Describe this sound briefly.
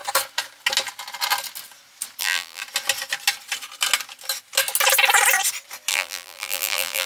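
Phillips screws being backed out of an aluminium floodlight housing with a screwdriver: a stream of small irregular metal clicks, clinks and short scrapes as the screws, tool and metal case are handled and the screws are set down on the desk.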